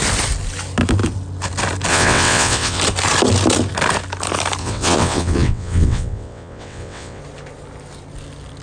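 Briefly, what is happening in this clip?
Plastic bags and food packaging crinkling and rustling as food is taken out of a refrigerator, with occasional knocks of containers.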